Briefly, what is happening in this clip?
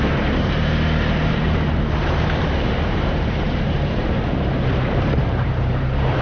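ATV engine running steadily while riding, under a heavy rushing noise of wind on the microphone.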